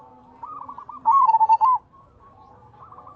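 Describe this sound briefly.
Zebra dove (perkutut) cooing.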